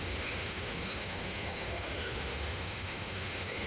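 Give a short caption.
Metal-spinning lathe running steadily with an aluminium pot turning on its spindle, under a low motor hum. A hissing rub swells and fades several times as a cloth is pressed against the turning metal.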